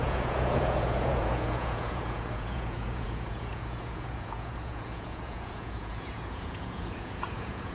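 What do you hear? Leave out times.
Insects chirping in a steady, even pulse of high notes.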